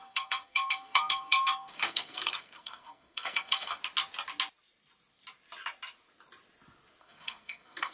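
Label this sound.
spoon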